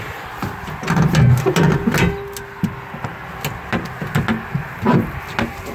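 Plastic access door of an RV's tankless water heater compartment being swung shut and latched: a cluster of knocks and clicks, loudest around one and a half seconds in, then a few lighter taps.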